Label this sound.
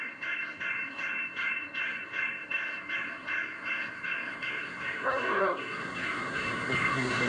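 crossing bell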